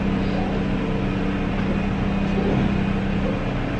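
A steady machine hum with a constant low tone that neither rises nor falls.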